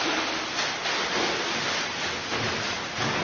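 Large black plastic garbage bag rustling and crinkling loudly as it is swung and shaken, then bundled down onto a desk.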